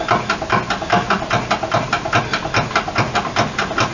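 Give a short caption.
OTC hand-pump hydraulic press being pumped to run its ram down onto a sheet-metal bending die, making a rapid, even clicking.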